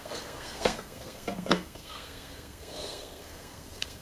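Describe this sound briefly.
Unboxing handling noise: scattered light knocks and rustles of packaging as a plastic zip-lock bag is handled and hands reach into a cardboard box.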